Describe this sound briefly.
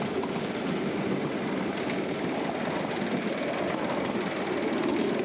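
Ride-on toy train running along its narrow track, heard from aboard as a steady rumble of wheels on rails.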